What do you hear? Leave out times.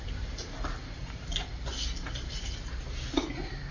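A few faint, scattered clicks and light knocks, as of small objects being handled, over a low steady rumble.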